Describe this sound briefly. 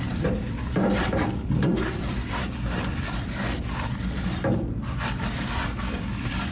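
Metal pizza turning peel scraping and knocking against the stone of a wood-pellet pizza oven as the pizza is rotated: several separate scrapes over a steady hiss.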